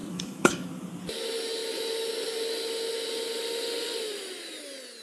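Electric hand mixer whipping cream: its motor runs at a steady pitched hum, then slows down, falling in pitch and fading over the last second or so as it is switched off. A sharp click comes just over half a second in.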